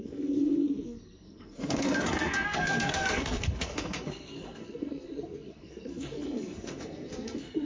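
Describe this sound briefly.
Afghan-breed domestic pigeons cooing.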